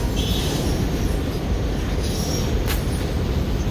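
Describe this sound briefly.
Freight train of autorack cars rolling across a steel girder bridge: a steady low rumble of wheels on rail.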